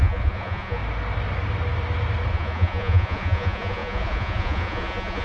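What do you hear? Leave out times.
Diesel freight locomotives approaching with their engines running.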